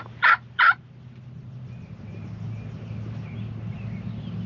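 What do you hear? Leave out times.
Turkey hen yelping made on a mouth diaphragm call.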